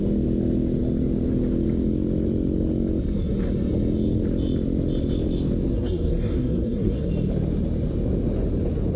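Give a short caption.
KTM Duke 250 motorcycle's single-cylinder engine running under way in traffic.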